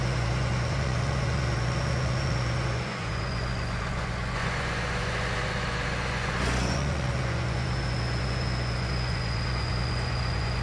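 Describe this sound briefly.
Motor grader's big turbocharged diesel engine idling steadily, with a high turbo whistle over the engine note that slides down a little in pitch.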